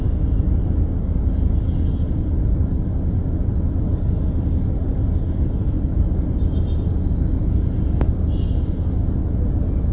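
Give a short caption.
Steady low rumble of a road vehicle on the move.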